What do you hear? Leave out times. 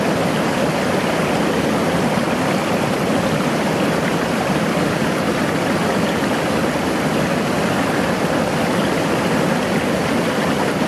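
Small forest stream, water splashing and gurgling steadily over a low rock step into a shallow pool.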